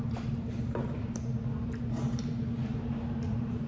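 Someone chewing a crunchy toaster waffle: scattered small crunches and mouth clicks, a sharper click about a second in, over a steady low hum.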